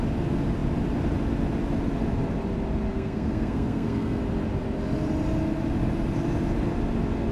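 Ski-Doo Mach Z snowmobile's 900 ACE Turbo R engine, fitted with an aftermarket tune and downpipe, running at a steady trail-cruising speed. Its pitch holds nearly level, over a heavy rumble of track and wind noise.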